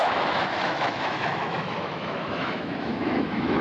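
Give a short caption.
Low-level USAF F-15E Strike Eagle fighter jet passing through a valley, its twin turbofan engines making a loud, continuous roar.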